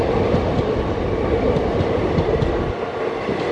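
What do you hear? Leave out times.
Passenger coaches of an Indian Railways express rolling past close by at speed. A steady rumble mixes with rhythmic wheel clatter and a steady hum.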